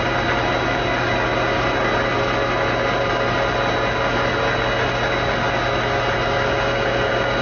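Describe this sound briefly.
Vevor MX400 mini lathe running at a steady speed, its motor and drive giving an even hum with several constant whining tones. A strip of emery cloth and Scotch-Brite is held against the spinning punch blank to polish it.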